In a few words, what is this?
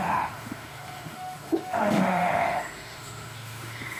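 animal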